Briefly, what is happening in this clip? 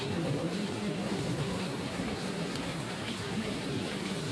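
Heavy rain pouring steadily in a thunderstorm.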